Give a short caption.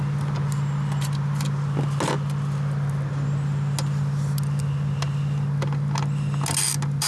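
A ratcheting hand tool clicking in short rapid bursts, several times over, above a steady low hum.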